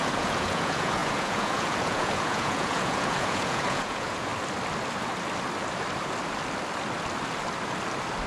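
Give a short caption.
Steady rushing of water pouring over low river rapids and small cascades.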